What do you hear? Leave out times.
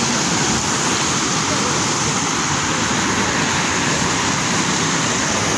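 Fast river water rushing over rocks in rapids, a steady, unbroken rush.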